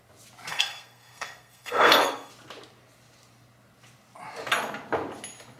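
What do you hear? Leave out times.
3/4-inch metal pipe and threaded fittings scraping and clanking in a few short bursts as the joints are screwed tight.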